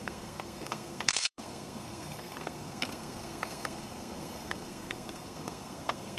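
Handling noise from a handheld video camera: small clicks and rubbing over a steady outdoor hiss. Twice, about one and a half seconds in and near the end, a short louder scrape is followed by a split-second cut-out of the audio.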